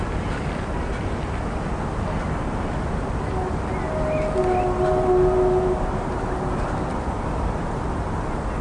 Rożana 2 - Park Grabiszyński słyszany z werandy
Słońce uformowało się około 4,567 mld lat temu na skutek kolapsu grawitacyjnego obszaru w dużym obłoku molekularnym. Większość materii zgromadziła się w centrum, a reszta utworzyła orbitujący wokół niego, spłaszczony dysk, z którego ukształtowała się pozostała część Układu Słonecznego. Centralna część stawała się coraz gęstsza i gorętsza, aż w jej wnętrzu zainicjowana została synteza termojądrowa. Naukowcy sądzą, że niemal wszystkie gwiazdy powstają na skutek tego procesu. Słońce jest typu widmowego G2 V, czyli należy do tzw. żółtych karłów ciągu głównego; widziane z Ziemi ma barwę białą. Oznaczenie typu widmowego „G2” wiąże się z jego temperaturą efektywną równą 5778 K (5505 °C), a oznaczenie klasy widmowej „V” wskazuje, że Słońce, należy do ciągu głównego gwiazd i generuje energię w wyniku fuzji jądrowej, łącząc jądra wodoru w hel. Słońce przetwarza w jądrze w ciągu sekundy około 620 mln ton wodoru.
22 April, ~19:00